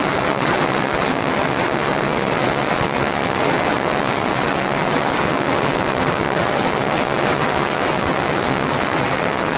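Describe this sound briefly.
Heavy typhoon rain falling steadily, with water streaming off a roof edge and splashing onto wet ground, a dense, even hiss throughout.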